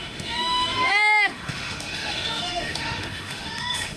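Voices calling out during a youth football match, with one loud, high-pitched, drawn-out shout about a second in and shorter calls around it.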